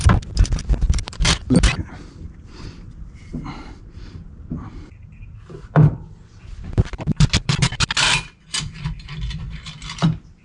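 Clicks, scrapes and knocks of hands and tools working among the hoses, fittings and wiring of a jet ski's engine bay as lines are disconnected. A quick run of clicks comes at the start, scattered knocks follow, and a dull thump comes near the end.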